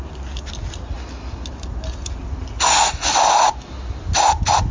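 Aerosol lubricant sprayed from a can with a straw into the spark-plug hole and onto the fittings of a seized Chaika ML-20B outboard motor, to free it. It comes in two longer hissing bursts a little before the middle, then two quick short ones.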